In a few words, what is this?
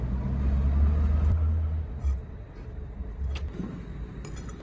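knife blade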